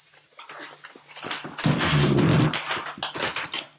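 A hardcover picture book being handled and its pages turned, with scattered rustles, and a loud low sound lasting just under a second starting about one and a half seconds in.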